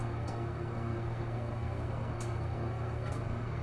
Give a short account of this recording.
Recording of a trip on the Montgomery elevator in Wescoe Hall at the University of Kansas. Montgomery Elevator Company was a vertical transportation company that also built the elevator tramway in the St. Louis Gateway Arch.